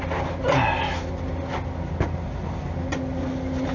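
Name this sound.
cable handling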